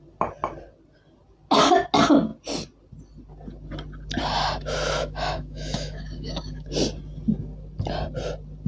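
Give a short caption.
A woman coughing and clearing her throat, set off by very spicy, hot broth.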